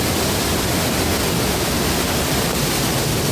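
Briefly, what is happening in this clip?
Steady, even rush of a waterfall and river water running over rocks.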